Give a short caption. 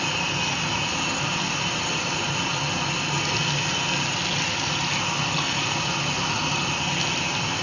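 Tap water running steadily into a sink while a bowl is washed.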